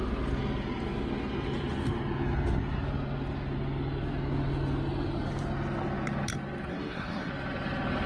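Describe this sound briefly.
A steady engine hum.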